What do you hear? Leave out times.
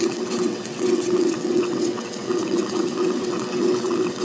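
Surgical suction aspirator running with a steady hum, slurping blood and saline from the tooth socket.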